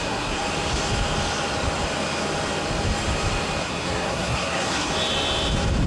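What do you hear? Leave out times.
Jet engines of an Airbus A350-900, its Rolls-Royce Trent XWB turbofans, running steadily with a faint whine, over irregular low rumbling surges.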